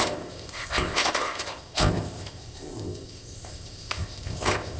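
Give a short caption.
A metal scraper blade on a long pole prying swiftlet nests off wooden ceiling joists, making irregular scrapes and sharp knocks scattered throughout, some louder than others.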